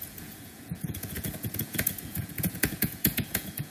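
Typing on a computer keyboard: quick, irregular key clicks, sparser in the first second and then coming several to a second.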